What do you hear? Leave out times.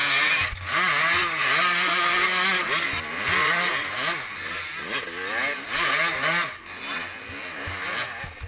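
Off-road dirt bike engine revving up and down hard under load while climbing a rough trail, heard close from the bike itself, with other racers' bikes running nearby.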